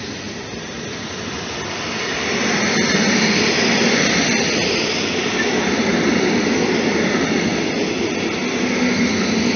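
Log-laden freight wagons rolling past: a steady rumble and rattle of wheels on the rails, getting louder about two and a half seconds in.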